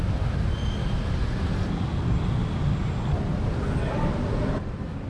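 Steady low rumble of outdoor background noise with a light hiss over it; the rumble shifts about four and a half seconds in.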